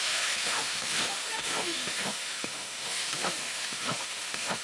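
Onions and spice paste sizzling in hot oil in an iron kadai, with a steady frying hiss. A steel spatula scrapes the pan again and again as the masala is stirred.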